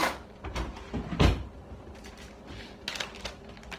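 Handling noises: a clear plastic bag of dried marshmallow root crinkling as it is lifted and opened, with a few knocks, the loudest about one and a half seconds in and a quick cluster near the end.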